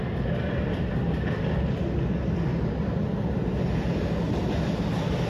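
Ice hockey play in an arena: a steady low rumble of rink noise, with skates on the ice and a few faint clacks from sticks and puck.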